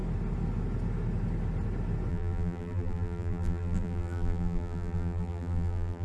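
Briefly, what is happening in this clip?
A snow-clearing vehicle's engine runs steadily, heard from inside its cab as an even low hum.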